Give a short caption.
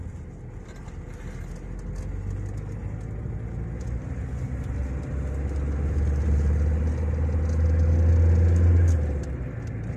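Car on the move, heard from inside the cabin: a steady low rumble of engine and road noise.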